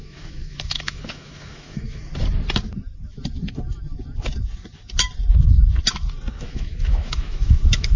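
Hoof knife paring the sole of a Shire horse's rear hoof: irregular crisp clicks and scrapes as the blade cuts through the horn, over a low rumble.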